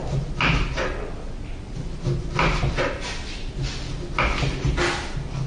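Kitchen knife cutting oranges: three short strokes about two seconds apart.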